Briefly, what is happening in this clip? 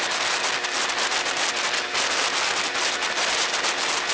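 Steady rushing noise on the open deck of a moving car ferry, with a faint steady machinery hum beneath it and a light crackle throughout.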